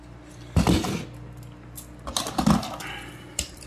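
Clicks and clacks of small die-cast metal toy cars being handled and set down. There is a sharp knock about a second in, the loudest sound, then a cluster of clicks just past the middle and one more click near the end.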